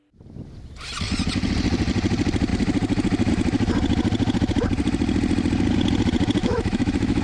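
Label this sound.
motorcycle engine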